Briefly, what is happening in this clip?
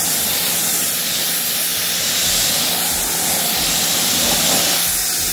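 Pressure washer jet rinsing snow foam off a car's body panels: a steady, loud hiss of spraying water with a steady low hum underneath.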